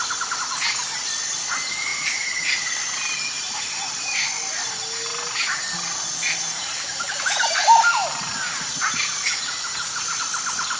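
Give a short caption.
Woodland ambience.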